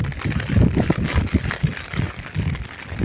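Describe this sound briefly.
Wind gusting and buffeting the microphone in rain.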